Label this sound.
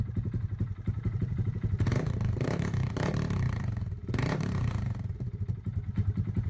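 motorcycle engine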